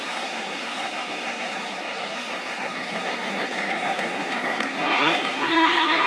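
Lionel model steam locomotive running past close by, its motor and wheels on the track making a steady mechanical whir. About four and a half seconds in, its sound-system whistle starts blowing, a sustained tone held for about two seconds.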